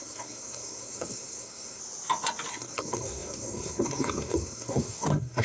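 Scattered clicks and knocks of metal trailer-hitch gear being handled. They start about halfway in and grow busier, with the two loudest knocks near the end, over a steady high-pitched drone.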